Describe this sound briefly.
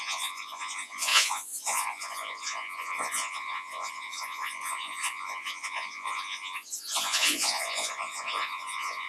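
Kitchen tap running into a stainless steel sink while dishes and utensils are rinsed by hand, the stream's splash breaking up now and then as hands pass through it. A few short clinks of utensils.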